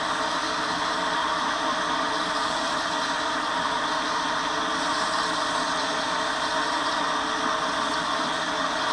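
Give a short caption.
Belt grinder running steadily: its electric motor and abrasive belt make a constant whir with a steady hum underneath.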